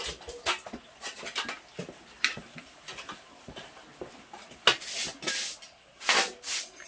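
Handling noises and footsteps as a person works at a metal wood-burning stove: irregular knocks and scrapes, with two louder bursts of noise about four and a half and six seconds in.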